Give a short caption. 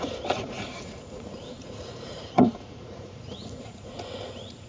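Scattered light knocks and taps of kitchen work on a wooden surface.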